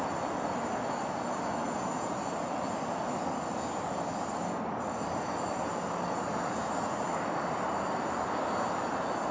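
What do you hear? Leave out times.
Steady roar of distant city traffic, an even rushing hum with no single vehicle standing out.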